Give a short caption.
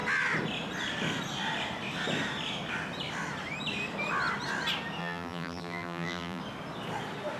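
Several birds calling in the tree, short calls and chirps scattered throughout.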